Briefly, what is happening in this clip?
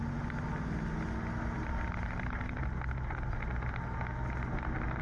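Car engine heard from inside the car on a dirt track, rising and falling in pitch as the car speeds up and slows, over heavy road and wind noise with a few sharp knocks.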